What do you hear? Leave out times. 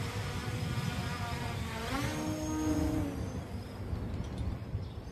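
Hubsan H501S quadcopter's brushless motors and propellers buzzing in flight.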